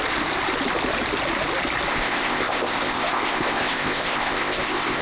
種瓜坑溪, 成功里 - Stream sound
In a small stream
28 April 2016, 10:20